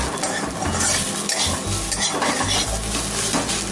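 A steel spatula scrapes and stirs grated radish filling around a hot metal kadhai in irregular strokes, over a steady sizzle. The filling is still watery and is being stirred until the moisture cooks off.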